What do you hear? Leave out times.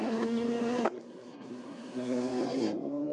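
A motor vehicle engine accelerating.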